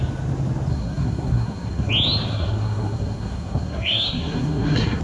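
A bird calling faintly, a short rising-and-falling note repeated three times about two seconds apart.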